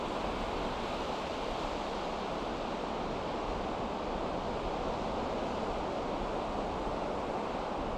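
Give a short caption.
Pacific surf washing in steadily, an unbroken roar of breaking waves, with wind buffeting the microphone in a low, uneven rumble.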